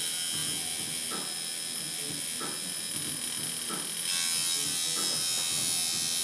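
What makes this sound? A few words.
tattoo machine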